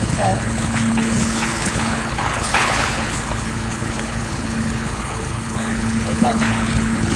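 Hoofbeats of a ridden horse moving over a dirt arena, with a steady low hum running underneath.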